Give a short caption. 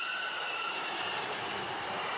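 JR East E531 series electric train on the Joban Line passing close at speed.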